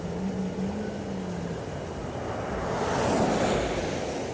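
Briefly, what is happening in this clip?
Highway traffic passing.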